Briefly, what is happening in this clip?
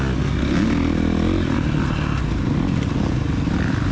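Off-road motorcycle engine running hard and revving under a race start, with clatter and rough wind noise.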